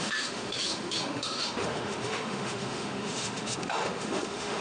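Metal cookware and utensils clanking in a commercial kitchen: a quick run of sharp metal clinks and knocks over the first two seconds, then a short hiss about four seconds in.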